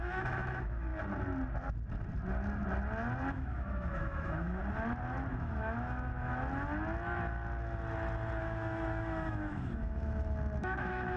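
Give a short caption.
A drift car's engine heard onboard, revving hard through a run of drifts.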